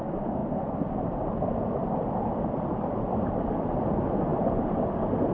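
Steady rushing of water in a small hill river stream.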